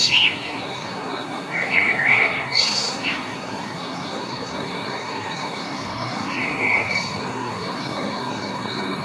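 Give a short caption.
Sparrows chirping.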